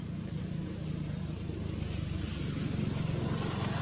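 Motor vehicle engine running with a steady, pulsing low rumble that grows louder toward the end, as a vehicle on the dirt road draws nearer.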